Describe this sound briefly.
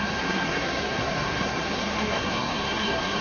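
Helicopter engine and rotor noise heard on board the helicopter: a steady, loud drone with several constant whining tones on top.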